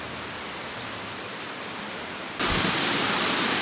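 Steady outdoor hiss with no distinct events, which jumps suddenly louder and brighter about two and a half seconds in and then holds steady.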